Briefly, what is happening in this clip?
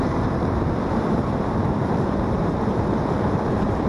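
Paramotor engine and propeller running steadily in flight, mixed with heavy wind buffeting on the microphone.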